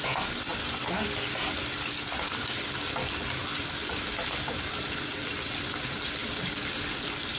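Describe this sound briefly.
Onions, green chillies, garlic and mustard seeds sizzling in hot oil in a non-stick pan while a wooden spatula stirs them.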